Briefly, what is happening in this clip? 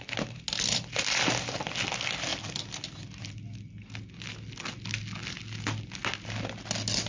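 Bubble wrap and plastic packing crinkling and rustling in irregular bursts as a long parcel is cut and peeled open by hand, with some tearing of packing tape.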